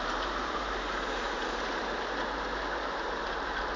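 Thunderstorm rain falling steadily, an even hiss with no breaks.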